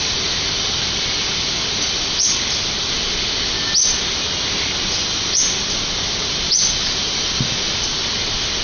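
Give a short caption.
Steady high-pitched insect drone.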